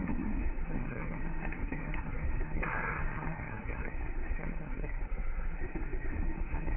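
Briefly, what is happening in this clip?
Lakeshore ambience on a windy day: a steady low wind rumble on the microphone.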